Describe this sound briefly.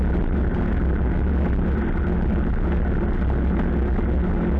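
Loud, steady wind buffeting on the microphone of a camera riding along on a moving bicycle, a deep rumbling noise with no breaks.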